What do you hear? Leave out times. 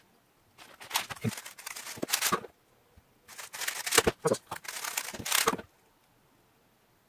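GAN 356 XS 3x3 speedcube being turned very fast.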